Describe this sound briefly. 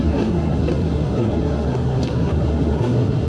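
Steady low machine hum running throughout, with scattered small clicks and taps from eating by hand out of a bowl and chewing.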